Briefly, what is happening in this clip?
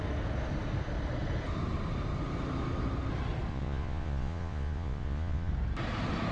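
Steady rumble of wind on the microphone and road and traffic noise, heard from a vehicle moving along a busy street.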